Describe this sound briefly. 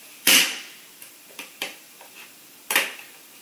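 Hard plastic toys being handled and knocked together.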